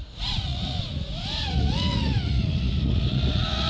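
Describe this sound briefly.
Brushless motors and propellers of a 5-inch FPV racing quad (HGLRC Aeolus 2207.5 1900KV motors) whining in flight, the pitch rising and falling with the throttle.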